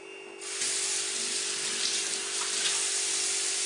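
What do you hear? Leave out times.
Hands squeezing and mixing cubed meat in marinade in a bowl.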